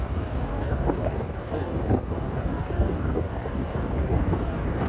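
A moving non-AC sleeper bus heard from an open window: steady low rumble of engine and road noise with wind buffeting the microphone.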